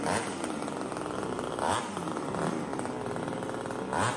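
Small gas engine running fast and steady, with brief louder surges about two seconds in and near the end.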